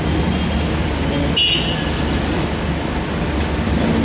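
Steady low rumble of a car's engine and tyres heard from inside the moving car, with traffic noise around it. A short high-pitched squeak cuts through about one and a half seconds in.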